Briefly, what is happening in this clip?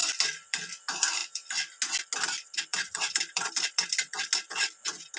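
Metal spoon scraping and stirring pieces of gum tragacanth (gond katira) in ghee in a metal frying pan on low heat.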